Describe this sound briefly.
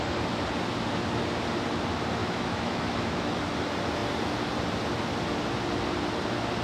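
Steady rushing hiss with a faint low hum from a metro train standing at the platform, its ventilation and auxiliary equipment running.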